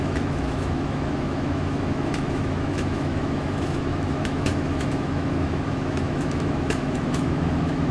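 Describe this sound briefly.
Scissors snipping through a sheet of press-and-seal plastic wrap, heard as scattered faint clicks and snips over a steady low room hum from a fan or air conditioning.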